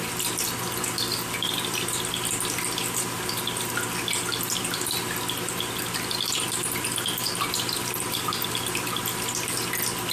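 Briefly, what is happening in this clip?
MOSPRO pet water fountain running continuously: water trickling and dripping from its spout, with a steady hum underneath.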